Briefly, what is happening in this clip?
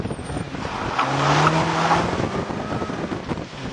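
MINI Cooper S engine revving hard through an autocross run, heard from inside the car, with its tyres squealing several times through the turns.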